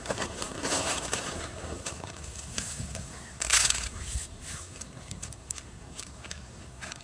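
A cat chewing dry kibble, a run of small crisp crunches. About three and a half seconds in, a handful of kibble drops onto the ceramic plate with a short clatter, the loudest sound.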